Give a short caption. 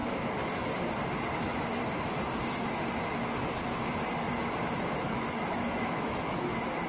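N700 series Shinkansen bullet train accelerating away from the platform.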